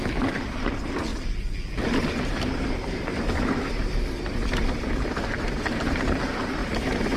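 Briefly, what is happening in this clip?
Wind rushing over the microphone and trail noise from a Transition Sentinel full-suspension mountain bike being ridden, with frequent knocks and rattles over rough ground.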